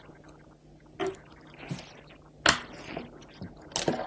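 A few sharp clicks of Go stones being placed on an analysis board, the loudest a little past halfway through.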